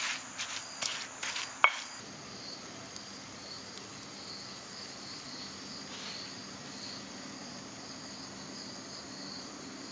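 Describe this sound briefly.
Insects chirring steadily in a high, evenly pulsing trill over a faint low hum.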